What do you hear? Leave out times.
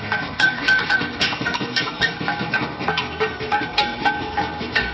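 Premade-pouch tablet counting and packing machine running: a rapid, busy clatter of mechanical clicks and knocks, with a steady tone at times.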